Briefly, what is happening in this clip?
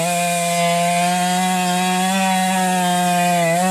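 Gas chainsaw in an Alaskan chainsaw mill, fitted with a ripping chain, ripping a cedar flitch lengthwise into 1-inch boards.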